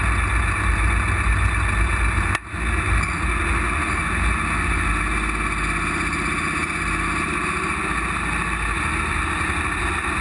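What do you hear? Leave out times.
Tractor-pulling engine running loud, heard from a camera mounted on the roll cage.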